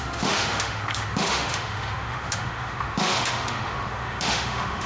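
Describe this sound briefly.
Gunfire.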